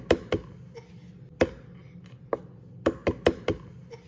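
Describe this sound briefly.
Sharp taps or knocks, coming singly and in quick runs of four, over a steady low hum.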